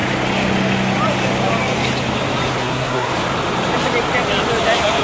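Steady outdoor background noise with a low, even hum that fades out partway through, and faint voices of a crowd now and then.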